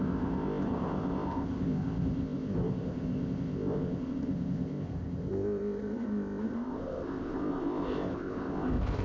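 Lamborghini Huracan Tecnica's naturally aspirated V10, heard from inside the cabin on track: the engine note falls under braking with two short blips on downshifts, then climbs hard out of the corner with an upshift about eight and a half seconds in. A loud rushing burst comes right at the end.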